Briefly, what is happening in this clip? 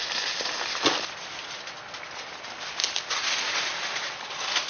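Aluminium foil crinkling and rustling as the foil tent over a charcoal-grilled beer-can chicken is handled.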